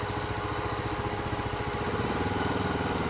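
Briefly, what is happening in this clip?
Continuous riding noise of a mountain bike, tyres rolling and wind on the camera, with a steady hum throughout.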